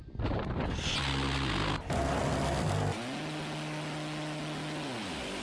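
Type 1130 30 mm Gatling close-in weapon system firing: loud buzzing bursts, then a steadier, quieter buzz that drops in pitch and stops near the end.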